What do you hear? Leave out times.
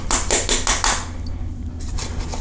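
An oil-soaked mesh broth bag being squeezed and handled over a glass measuring cup.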